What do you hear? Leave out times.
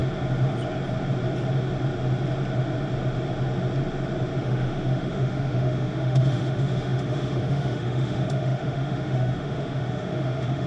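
Boeing 737-800 flight-deck noise in flight: a steady drone of air rushing past the cockpit and engine hum, with a low hum and a steadier mid tone, and a few faint clicks.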